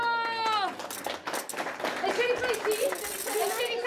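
A voice holds the last chanted note for about a second, then children's hand percussion (rhythm sticks and shakers) clicks and rattles loosely, without a beat, amid children's chatter; near the end comes a brief hissing shake.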